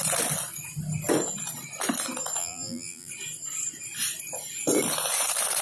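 White-rumped shama fluttering and hopping in its wire cage: several bursts of rapid rattling, the longest near the start and another about five seconds in.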